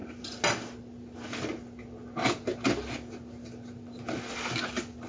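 A cardboard figure box being handled and opened on a wooden table: a few knocks and scrapes of cardboard, the loudest about three seconds in, then a soft sliding rustle as the inner packaging comes out. A faint steady hum sits underneath.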